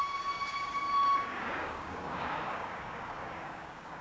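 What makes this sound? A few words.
steam whistle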